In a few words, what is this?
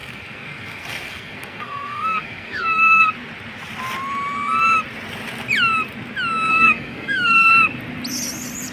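monkey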